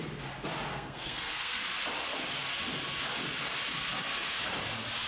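A loud, steady hiss that starts about a second in and holds without a break.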